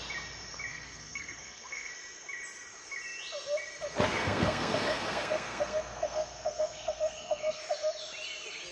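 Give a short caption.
Ambient nature-sound soundtrack: repeated bird-like chirps over a rapid pulsing insect-like trill.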